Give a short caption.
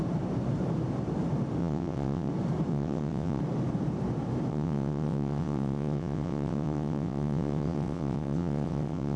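Steady cabin noise of an Airbus A300B4-600 in flight: a constant drone of the jet engines and the airflow past the fuselage.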